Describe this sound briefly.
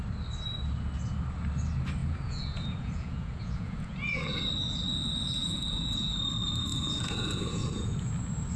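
Outdoor ambience.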